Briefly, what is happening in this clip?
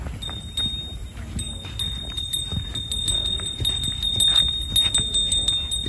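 A horse walking on a dirt path.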